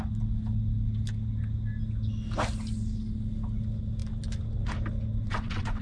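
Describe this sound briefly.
Bow-mounted electric trolling motor humming steadily, with a few short clicks and swishes from the angler casting and working his rod and reel.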